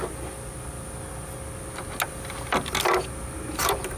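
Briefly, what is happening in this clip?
Light clicks and taps of wires and fingers against a plastic scooter body panel during handling of the wiring.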